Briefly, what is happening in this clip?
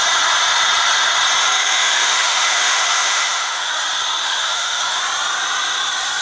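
MTM PF22 foam cannon on a pressure washer spraying snow foam: a short test burst.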